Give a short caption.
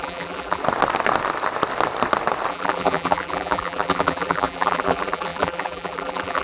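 Steady rain falling on a tarp shelter, with many sharp, irregular drop hits.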